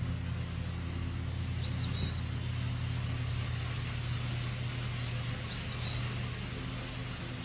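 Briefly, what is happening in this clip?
A small songbird calling repeatedly.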